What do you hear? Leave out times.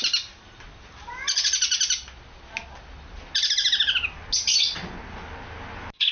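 Caged long-tailed shrike (cendet) singing loudly, imitating the common flameback woodpecker (pelatuk bawang): a series of sharp falling whistles.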